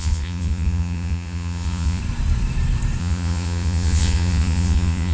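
Steady low road rumble inside a moving vehicle driving through city traffic, with a few faint clicks and rattles.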